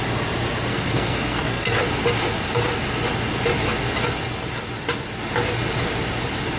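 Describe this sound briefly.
Sliced garlic sizzling in oil in a nonstick frying pan.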